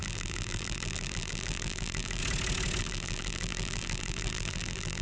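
Tractor engine idling steadily with an even, regular chug.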